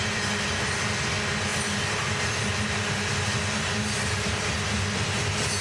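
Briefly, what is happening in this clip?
CSX coal hopper cars rolling past close by: steel wheels clattering over the rail with a steady heavy rumble, and a faint, thin high whine of wheel on rail.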